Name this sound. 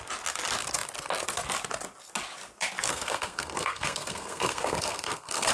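plastic packaging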